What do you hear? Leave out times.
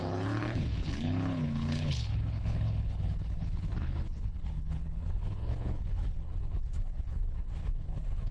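Formula offroad buggy's engine running hard.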